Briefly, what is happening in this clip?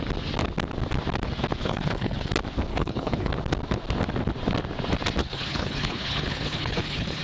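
1963 Ford Thunderbird race car's engine running steadily at track speed, heard from inside the cockpit over a noisy rush of wind and road.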